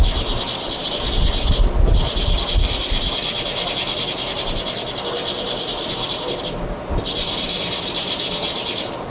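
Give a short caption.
Felt-tip highlighter marker rubbing back and forth across paper in quick shading strokes, a dry scratchy hiss that stops briefly each time the tip lifts.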